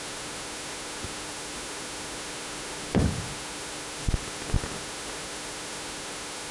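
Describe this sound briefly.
An Excalibur aerial shell, loaded upside down in a mortar tube, bursting inside the tube.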